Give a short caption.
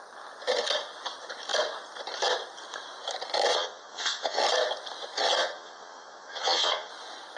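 Stubai bent gouge taking small shavings out of the bowl of a wooden spoon blank, cutting across the grain. Short cuts come in quick succession.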